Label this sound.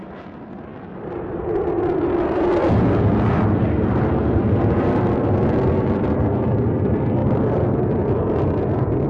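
jet engine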